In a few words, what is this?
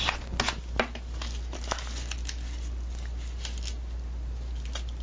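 plastic film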